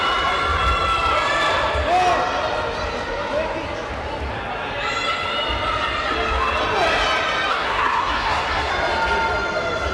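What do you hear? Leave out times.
Sports-hall din of several voices shouting and calling over one another, echoing in a large hall, with dull thumps now and then.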